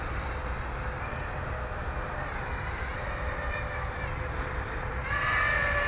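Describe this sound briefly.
Small home-built quadcopter's brushless motors and propellers, a faint distant whine over a steady low rumble.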